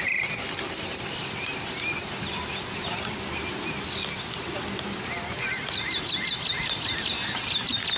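Songbirds singing: quick runs of repeated high chirps and trills, over a low steady outdoor rumble, with a few sharp clicks about a second before the end.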